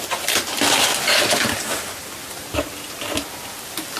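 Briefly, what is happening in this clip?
Cardboard shipping box being opened by hand.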